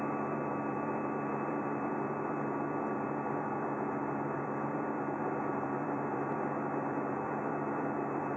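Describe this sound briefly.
Cabin noise of an Airbus A320 climbing after takeoff, heard from a seat beside the wing-mounted jet engine: a loud, steady drone of engine and airflow with several steady humming tones, unchanging throughout.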